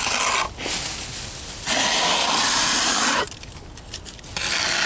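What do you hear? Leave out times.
Steel trowel scraping and rubbing over filler and reinforcement mesh on a plastered wall, in several strokes.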